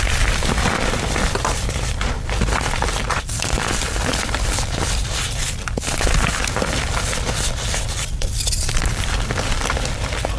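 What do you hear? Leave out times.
Reformed cornstarch and gym chalk blocks, mixed with baking soda, crushed and squeezed by bare hands: a steady dry crunching and crackling as chunks break and powder packs, with a few louder sharp cracks.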